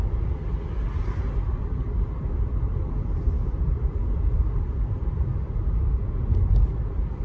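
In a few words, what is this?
car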